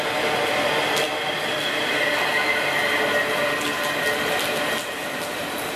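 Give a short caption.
Autorack cars of a freight train rolling past, wheels running on the rails.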